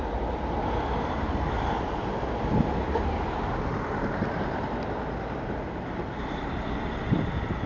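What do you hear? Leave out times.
DAF XF truck tractor unit driving slowly past, its diesel engine and tyres making a steady rumble amid street traffic noise.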